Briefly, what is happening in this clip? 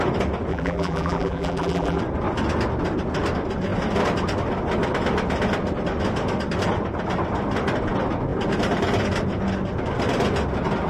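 Yukon Striker coaster train hauled up its steep chain lift hill.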